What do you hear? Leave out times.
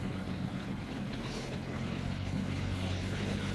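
Caterpillar 302.7D CR mini excavator's diesel engine running steadily as the boom, bucket and upper structure are worked and swung.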